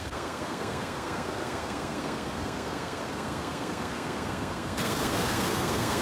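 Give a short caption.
Steady rushing of the flood-swollen Beas river.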